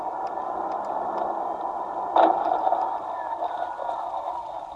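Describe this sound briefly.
Radio-controlled floatplane landing on water.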